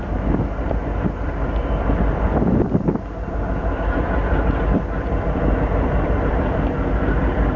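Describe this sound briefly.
Several diesel freight locomotives of a Norfolk Southern train passing close by: a steady heavy engine rumble with droning tones running over it.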